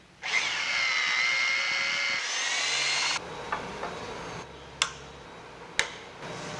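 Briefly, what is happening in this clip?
Power drilling into metal in several short separate stretches: a drill spindle running as the bit cuts, with a pitched whine that shifts as it bites.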